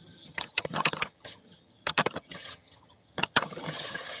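Thin plastic drink bottles crackling and clicking as they are handled, in three short bursts, followed near the end by a grainy rustle of dry bait being touched in a plastic basin.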